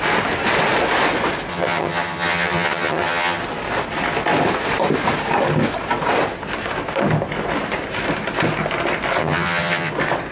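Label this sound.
plastic bag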